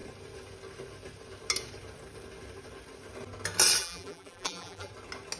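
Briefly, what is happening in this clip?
Metal spatula scraping and tapping against a steel wok as kala jamun balls are turned while frying gently in a little ghee, with a faint sizzle. Sharp clinks come scattered and irregular.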